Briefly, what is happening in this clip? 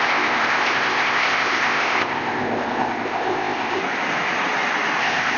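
O gauge model trains running on the layout's track: a steady rolling rumble and hiss of metal wheels on the rails and the locomotive motors.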